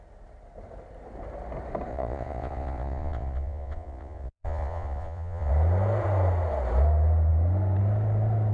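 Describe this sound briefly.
Lada Niva engines working on a snowy off-road slope.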